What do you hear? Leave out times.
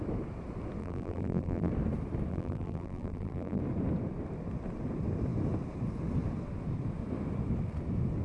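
Strong sea wind buffeting the microphone in uneven gusts, with the surf of the sea beneath it.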